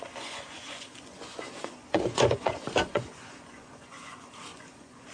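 Wooden lattice plant press being opened and handled: a few sharp knocks and clatter of wood about two to three seconds in, the loudest near the start of that cluster.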